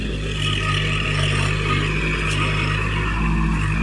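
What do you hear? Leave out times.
Kubota tractor's engine running steadily under work, with small dips and rises in level.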